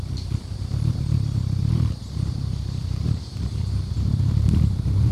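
Several white-necked jacobin hummingbirds hovering close to the microphone at a feeder: a low, buzzing wing hum that swells and fades as birds fly in and out, with a couple of brief high ticks.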